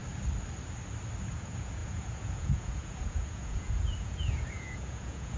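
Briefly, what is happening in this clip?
Evening insects, crickets among them, keeping up a steady high-pitched drone over a low rumble.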